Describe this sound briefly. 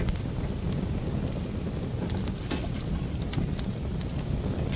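Fireplace fire burning: irregular crackles and pops over a steady low rumble of the flames.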